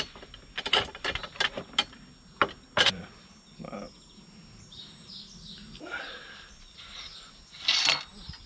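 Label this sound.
impact driver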